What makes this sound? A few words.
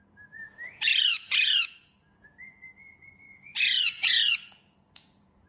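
parakeet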